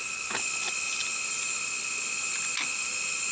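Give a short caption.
Summer insects droning steadily at a high pitch, with scattered sharp clicks and knocks.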